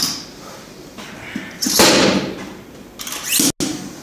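Rubber bumper plate being loaded onto a steel barbell sleeve: a loud clank about two seconds in, then a scraping slide ending in a knock near the end.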